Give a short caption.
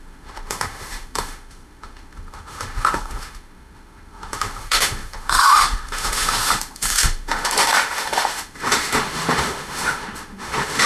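Boxes of Upper Deck Allure hockey cards being handled and unwrapped: plastic wrap tearing and crinkling.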